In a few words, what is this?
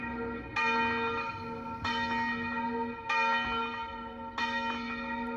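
church bell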